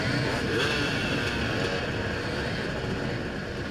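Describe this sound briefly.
Dozens of off-road dirt bike engines revving at once in a mass start, blending into one dense, continuous din that comes in suddenly. A few sharp knocks stand out.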